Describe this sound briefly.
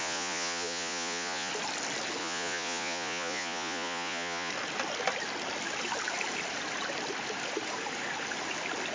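A river flows steadily under a frying pan on a portable gas stove, sizzling with hot fat.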